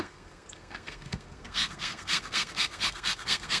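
Stainless bee smoker handled on a wooden hive lid: a sharp knock just after the start, then its bellows pumped in a quick, even run of air puffs from about one and a half seconds in.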